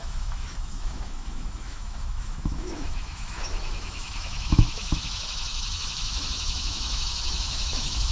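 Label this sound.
insects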